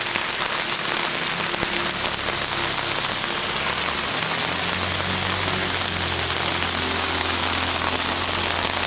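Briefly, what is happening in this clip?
Heavy monsoon rain pouring steadily.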